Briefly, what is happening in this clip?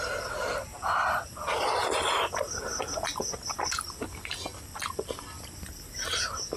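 Close-up eating sounds: chewing and wet lip smacks, a rapid scatter of small clicks, with fingers squishing rice and dal against a steel plate.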